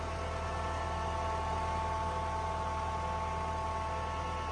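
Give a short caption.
Link-Belt truck crane's engine idling steadily, a low hum with a steady whine over it.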